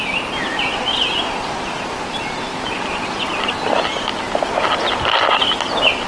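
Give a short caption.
Small songbirds chirping and warbling on and off throughout.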